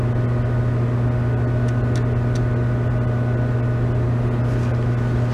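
Steady electrical hum of running lab equipment: a low drone with a few fixed higher tones over a faint hiss. A few faint ticks come about one and a half seconds in.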